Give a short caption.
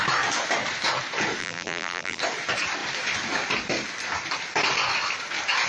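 Large hailstones falling hard: a dense, continuous clatter of many small impacts over a steady rushing noise.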